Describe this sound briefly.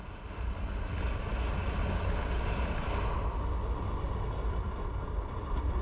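Motorcycle running at low speed, engine and road noise mixed with wind rumble on the microphone.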